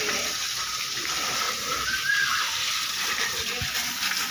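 Water running from a garden hose and splashing onto a German Shepherd's coat as the dog is rinsed during a bath: a steady splashing hiss.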